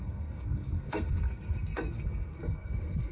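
Two sharp metallic clicks, about a second apart, from a ratchet and spark plug socket being handled over the engine, with fainter ticks around them and a low steady rumble underneath.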